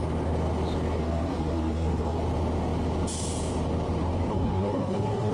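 Cummins ISC inline-six diesel of a 2002 Blue Bird CS transit bus running, heard from inside the bus as it drives. About three seconds in, a short sharp hiss of air from the air brakes.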